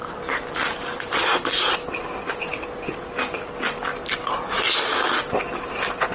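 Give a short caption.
A person eating noodle soup close to a clip-on microphone.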